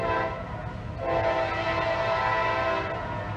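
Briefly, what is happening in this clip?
CSX freight locomotive's multi-note air horn blowing for a grade crossing.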